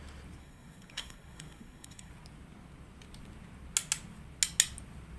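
Handling noise from a small diecast metal-and-plastic model road roller being turned over in the hands: a few small sharp clicks and taps, one about a second in and a quick cluster of about four between three and a half and four and a half seconds in, over a faint low hum.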